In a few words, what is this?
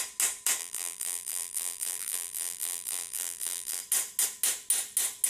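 hammer and chisel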